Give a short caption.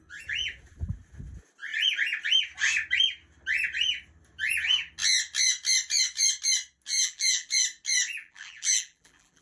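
Pet parrots squawking.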